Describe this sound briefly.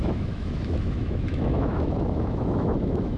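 Wind buffeting the microphone of a GoPro action camera on a moving bicycle.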